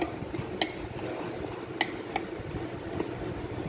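A metal spoon stirring dry ground spices on a ceramic plate: a steady scraping with a handful of sharp clinks of the spoon against the plate.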